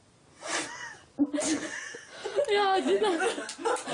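A girl bursting into laughter: a short hush, a sharp burst of breath under a second in, then loud laughter with a word spoken in it.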